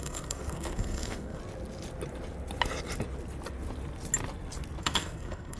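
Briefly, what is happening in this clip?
A man biting into and chewing a toasted cheese frankie wrap: quiet, scattered short clicks of eating, irregularly spaced.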